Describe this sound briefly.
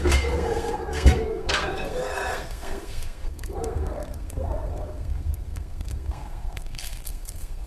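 Cast-iron pot and its lid clanking and scraping as the pot is handled.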